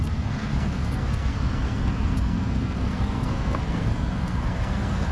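Steady street traffic noise with a strong low rumble of passing cars, cutting off suddenly near the end.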